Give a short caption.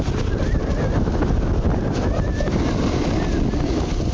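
Loud, steady wind rumble buffeting the microphone of a camera carried downhill at speed, over the scrape of the camera-holder sliding across packed, tracked snow.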